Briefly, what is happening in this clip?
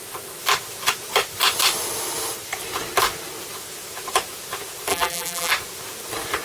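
Sharp, irregular clicks and taps of a metal hard drive caddy being pressed and shifted into a Dell Inspiron 1720 laptop's drive bay.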